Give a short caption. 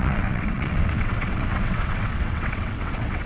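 Steady rushing wind noise on the microphone with rolling tyre noise, from a bicycle being ridden along a trail.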